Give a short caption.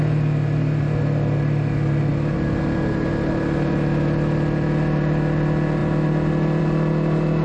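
Yamaha YZF-R3's parallel-twin engine running through an Akrapovic full-system exhaust at a steady cruise.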